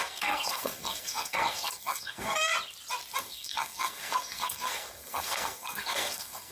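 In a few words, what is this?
chicken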